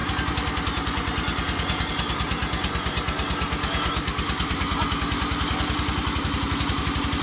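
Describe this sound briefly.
Engine of a small sawmill running steadily, with a fast, even beat.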